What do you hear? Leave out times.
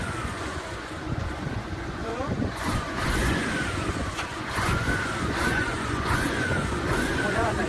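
Scania truck's diesel engine held at steady raised revs.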